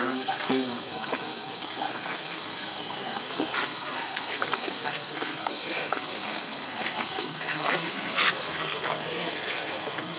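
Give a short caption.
A steady, shrill chorus of insects droning without a break, with a few faint clicks or rustles.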